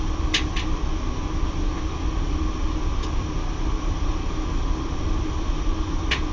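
Laddomat 21 wood-boiler loading unit with its circulation pump running: a steady hum over a low rumble. Three short sharp ticks sound, two close together about half a second in and one near the end.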